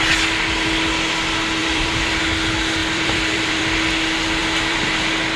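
Steady mechanical hum with one constant tone over an even rushing noise, like a running machine or motor, holding at the same level throughout.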